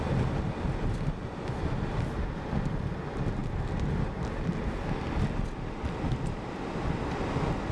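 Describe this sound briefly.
Steady road and engine noise heard from inside a moving vehicle's cabin, a low rumble with a hiss over it.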